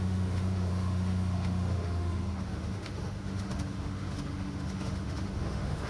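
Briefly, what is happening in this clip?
Corvus DX4 Pro EPS UTV engine running while the buggy drives across grass, heard from the cab as a steady drone.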